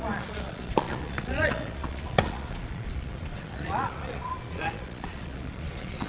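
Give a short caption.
Tennis balls struck by racquets and bouncing on a hard court: single sharp pops at irregular intervals through the rally, with voices in the background.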